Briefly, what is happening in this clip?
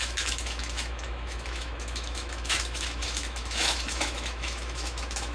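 Foil wrapper of a Panini Prizm basketball card pack being torn open and crinkled by hand.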